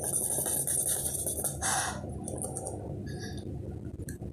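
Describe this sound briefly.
A woman eating raw bitter gourd and chili: chewing with short sharp breaths blown out through pursed lips.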